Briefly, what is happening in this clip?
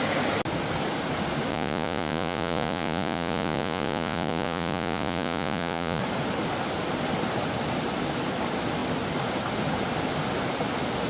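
Steady rush of running water, like a stream.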